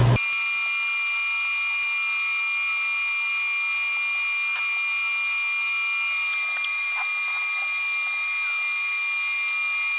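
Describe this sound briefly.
Steady, faint, high-pitched whine from a Dell PowerEdge server's cooling fans as the machine reboots.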